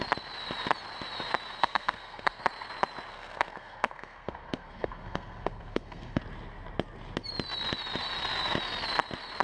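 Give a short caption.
Fireworks going off in quick succession: rapid pops, cracks and crackling from small aerial shells and ground-fired effects.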